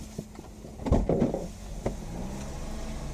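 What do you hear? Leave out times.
Car engine idling, heard from inside the cabin.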